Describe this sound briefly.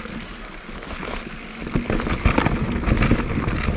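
Canyon Torque:ON electric mountain bike ridden down a dirt forest trail: tyres rumbling over the ground with frequent knocks and rattles from the bike, and a few louder surges.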